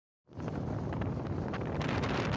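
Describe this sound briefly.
Wind buffeting the microphone over the low rumble of a moving vehicle's engine and road noise.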